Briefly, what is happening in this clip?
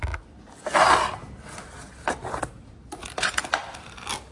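Spoon and bowl sounds on a kitchen counter as yogurt is spooned out.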